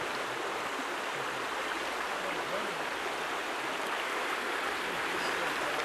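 Shallow creek water flowing over stones: a faint, steady rush.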